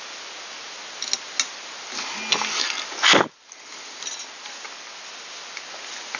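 Handling noise at a fly-tying vise: a few light clicks and a rustle, then one loud bump about three seconds in, after which the sound drops out briefly before a few faint clicks.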